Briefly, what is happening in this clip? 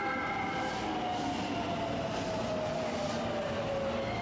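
JR West suburban electric train pulling into the station with a steady rumble of wheels on rail, a few clicks over rail joints and a motor whine that falls in pitch as it slows.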